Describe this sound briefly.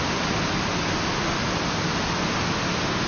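Fast mountain river rushing through rapids: a loud, steady, unbroken wash of water noise.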